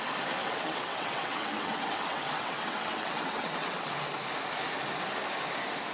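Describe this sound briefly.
ACE Trains 0 gauge electric model of a Gresley A4 Pacific locomotive running steadily along the track with its train, wheels rolling over the rails.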